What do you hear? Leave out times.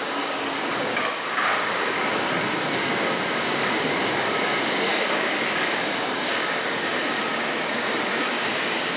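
A 1960 Demag harbour crane working on its gantry: steady machinery noise with a faint, wavering high whine.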